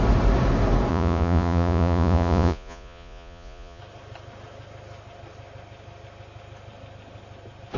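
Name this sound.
car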